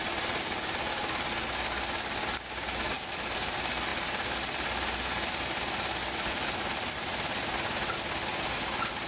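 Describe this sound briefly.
Mitsubishi Colt dump truck's diesel engine running steadily with its tipper bed raised after dumping rocks.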